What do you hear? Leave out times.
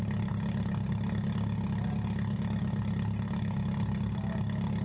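Demolition derby compact car's engine idling steadily, heard from inside the stripped-out cabin.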